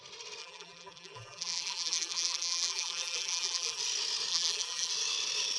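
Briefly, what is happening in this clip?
Electric drive motor and gearbox of a handmade RC Jeep Rubicon crawler whirring as it drives.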